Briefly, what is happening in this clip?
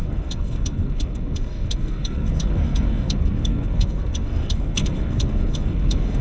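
A steady low rumble of strong wind buffeting a stopped vehicle, heard from inside the cabin.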